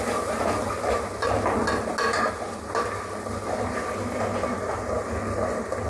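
Chopped onion frying in hot mustard oil in a metal pot, sizzling steadily while a spoon stirs it, with a few sharp clicks of the spoon against the pot in the first half.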